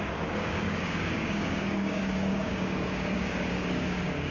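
Road traffic with a motor vehicle passing close by. Its engine is a steady drone that swells through the middle and fades near the end.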